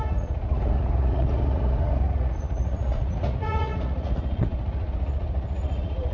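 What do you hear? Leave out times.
Single-cylinder engine of a KTM 390 Adventure running steadily at low speed as a low rumble.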